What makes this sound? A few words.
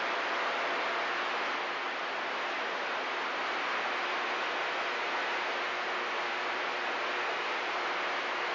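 radio static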